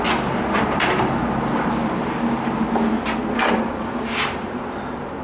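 A door opening, with a few sharp clicks and knocks over a steady low rumbling hum that fades toward the end.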